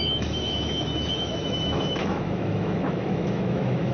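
Cabin noise of a Suzhou Higer KLQ6930G city bus: steady engine and running rumble, with a steady high-pitched beep that cuts off about two seconds in and a few sharp clicks. Near the end the engine note grows stronger and rises slightly.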